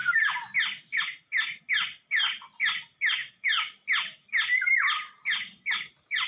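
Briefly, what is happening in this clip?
Bird-trapping lure call.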